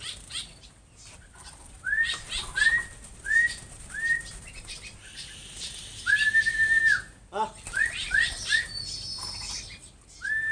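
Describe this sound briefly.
Stilts calling.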